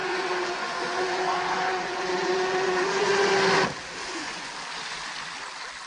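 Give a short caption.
RC jet boat's 350 kV brushless motor and water-jet pump running hard on 12S: a steady high whine over rushing spray.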